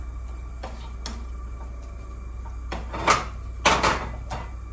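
Plastic slotted spatula scraping and knocking against a frying pan while stirring shrimp in curry sauce: a few light strokes, the two loudest about two and a half and three and a half seconds in.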